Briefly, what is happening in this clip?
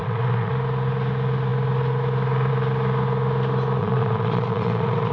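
Diesel-electric rail motor powered by two Detroit Diesel 6-71 two-stroke engines, working upgrade on a climb.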